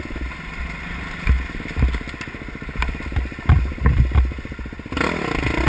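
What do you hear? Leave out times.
Off-road dirt bike engine heard from the rider's helmet camera over rough desert ground, with frequent clatter and knocks from the bike over rocks and bumps.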